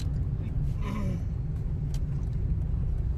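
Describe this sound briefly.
Car engine running at idle, heard from inside the cabin as a steady low rumble that slowly eases off.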